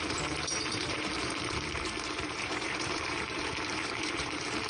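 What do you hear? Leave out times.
Braised mackerel simmering in its sauce in a steel pan, a steady bubbling hiss.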